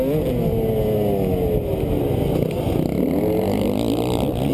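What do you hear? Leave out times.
Off-road racing engine heard from an onboard camera during a motocross race, revving up and down again and again as the rider accelerates and backs off through the track's corners and straights, with rough rushing noise underneath.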